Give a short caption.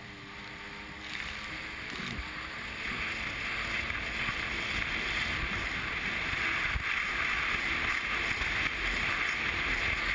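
Yamaha personal watercraft (jet ski) engine running under throttle, with heavy wind and water rush over the hull and the camera.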